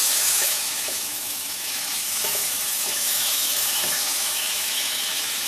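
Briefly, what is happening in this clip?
Bottle gourd pieces frying in poppy seed and mustard paste in a metal kadai, sizzling steadily while a wooden spatula stirs them, with a few knocks of the spatula against the pan. The sizzle swells louder in stretches as the pieces are turned.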